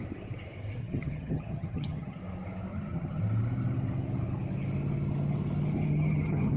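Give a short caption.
A motor vehicle's engine running close by.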